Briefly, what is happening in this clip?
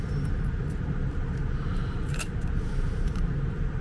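A steady low background rumble, with faint clicks from a plastic screw cap being twisted off a tube of grease.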